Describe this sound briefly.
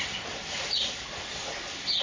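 Small birds chirping: short, quick chirps that slide downward, coming in loose runs of several in a row.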